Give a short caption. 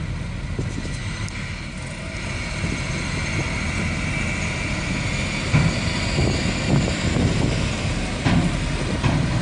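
Heavy diesel engines of a Hitachi ZW310 wheel loader and dump trucks running as the loader works the sand pile, with the engine noise rising and falling and scattered sharp knocks.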